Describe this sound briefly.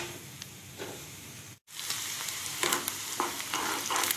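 Chopped onion and garlic sizzling in hot oil in a steel wok for a tadka, stirred with a steel spatula that clicks and scrapes against the pan.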